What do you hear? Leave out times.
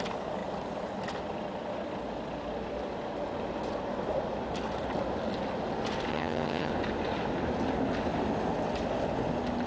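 Street traffic on a wet road: car tyres hissing through water on cobbles and tram rails.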